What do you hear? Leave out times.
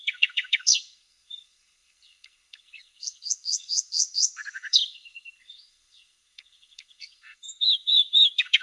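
A songbird singing the same kind of short phrase over and over.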